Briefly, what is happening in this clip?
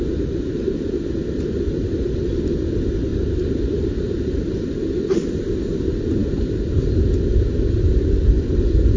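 A steady low rumble from a small fishing boat's engine running.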